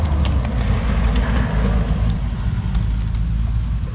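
Steady low rumble of wind buffeting the microphone in an open field, with a few faint clicks from hands handling a plastic snake-trap container.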